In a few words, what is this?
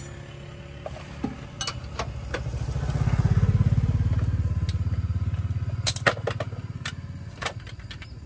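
engine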